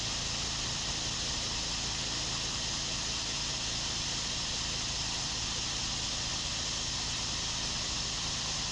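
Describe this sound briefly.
Electric core drill on its stand boring into concrete, running steadily and loudly, with an engine running underneath.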